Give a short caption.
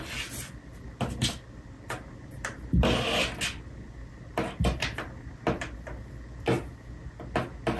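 Kitten's paws batting a string against the side of a cardboard box: irregular soft taps and knocks on the cardboard, coming in quick flurries with short pauses between.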